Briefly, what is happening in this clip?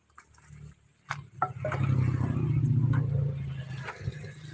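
Wooden planks knocking and clattering as they are laid onto a stack.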